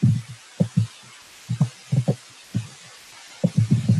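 About a dozen soft, irregular low knocks in small clusters, from a computer mouse and desk being handled, heard over a video-call microphone.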